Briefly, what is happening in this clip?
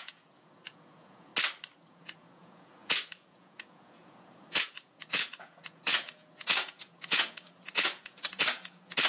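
WE G17 gas blowback airsoft pistol firing.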